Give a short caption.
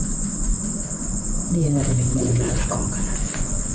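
Crickets trilling in a steady, high-pitched chorus.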